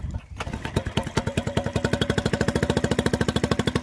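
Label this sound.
outboard motor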